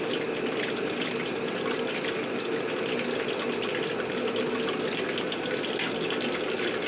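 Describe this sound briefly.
Menbosha, shrimp-filled bread toast, deep-frying in hot oil: a steady crackling sizzle.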